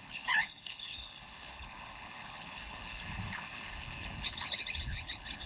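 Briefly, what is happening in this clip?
Bush ambience: a steady high-pitched insect drone throughout.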